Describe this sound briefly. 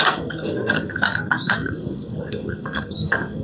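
Chopped onion being sprinkled by hand onto crisp fried papads on a plate.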